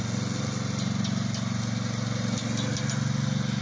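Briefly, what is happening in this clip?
Engine of a tracked remote-control lawn mower running steadily under load while the mower cuts through tall dry grass.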